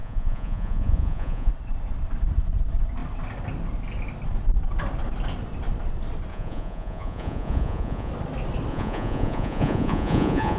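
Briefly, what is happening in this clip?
Fendt Vario tractor's diesel engine running as it tows a tipping trailer over a rough field, with the trailer clattering and rattling over the bumps.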